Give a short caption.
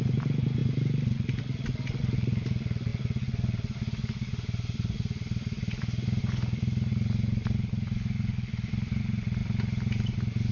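Wind rumbling on a helmet-mounted camera's microphone during a downhill mountain-bike descent, with frequent knocks and rattles from the bike jolting over the rough singletrack.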